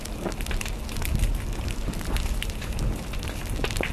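Small fires burning along the front of an advancing pahoehoe lava flow, crackling and popping irregularly, with a sharper pop near the end.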